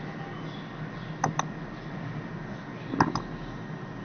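Computer mouse button clicks in quick pairs, one pair about every second and a half, against near silence; each pair places a column on the drawing.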